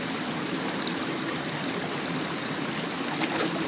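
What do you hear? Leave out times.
Stream water running and splashing, with irregular sharp splashes from a dog pawing and biting at an underwater tree root.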